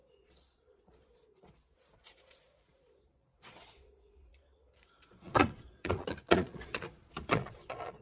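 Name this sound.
wrench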